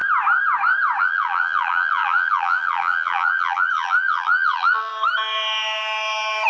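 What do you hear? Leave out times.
Ambulance siren passing close.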